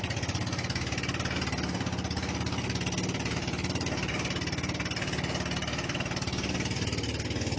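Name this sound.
boat engine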